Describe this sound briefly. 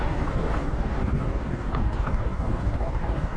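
Small motor scooter engine running steadily while riding along a street, with road and wind noise on the microphone.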